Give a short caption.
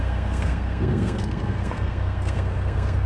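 1992 Ford LTL9000 dump truck's diesel engine idling steadily, with a faint high whine that comes and goes over it.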